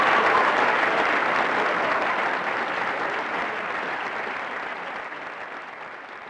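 Crowd applauding, fading out steadily.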